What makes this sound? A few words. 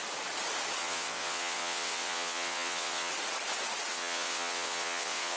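rain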